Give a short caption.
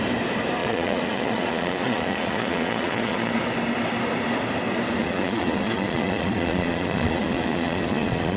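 A train passing close by.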